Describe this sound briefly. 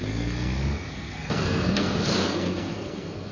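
Cars passing on a city street.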